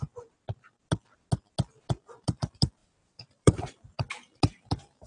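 Plastic stylus tip tapping and scraping on a tablet screen during handwriting: an irregular run of sharp clicks, about three or four a second, a few with a short scratch.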